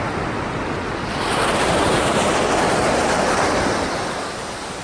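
Small wave breaking and washing up over sand: the rush of surf swells about a second in, peaks, then drains away near the end.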